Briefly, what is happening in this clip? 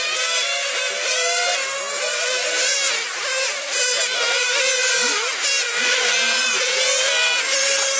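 A pack of radio-controlled model racing cars lapping together, their motors making several overlapping high-pitched whines that keep rising and falling as each car accelerates and brakes.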